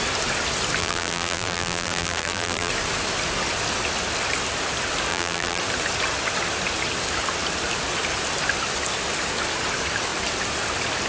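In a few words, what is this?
rain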